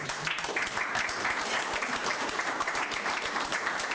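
Audience applauding, many hands clapping at once; the applause breaks out all at once and keeps going steadily.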